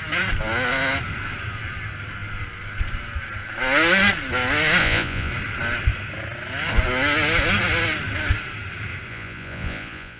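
Motocross dirt bike engine revving up and falling back repeatedly while riding the track, with the revs climbing hard near the start, about four seconds in and again around eight seconds. The sound fades out near the end.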